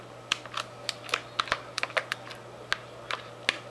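A spatula clicking and scraping against a glass mixing bowl as cheesecake batter is poured out: a quick, irregular run of small sharp clicks over a faint steady hum.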